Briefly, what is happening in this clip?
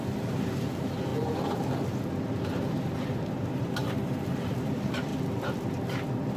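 Metal wok ladle repeatedly scraping and clinking against a wok as egg-coated fried rice is stir-fried over low heat, with a steady sizzle and a low hum underneath.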